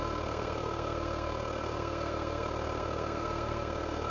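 Maxtrac 160 L/min 12 V portable air compressor running steadily as it inflates a van tyre, with a constant hum. It cuts off suddenly near the end, switched off with the tyre almost up to 50 psi.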